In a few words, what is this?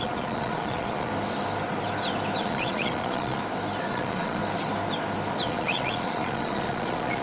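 insect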